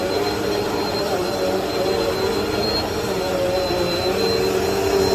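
Bagless upright vacuum cleaner running steadily with a constant high whine, pushed back and forth over a wool rug; its lower hum shifts a little with each stroke.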